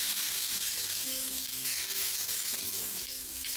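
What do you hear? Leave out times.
Hot oil sizzling and crackling as small dough rings fry in a miniature pan.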